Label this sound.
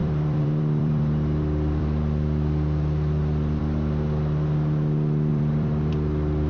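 airplane engine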